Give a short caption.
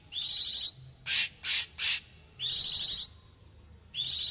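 Caged cucak cungkok, a leafbird, singing in a rough, dense string of harsh chattering calls and whistled notes.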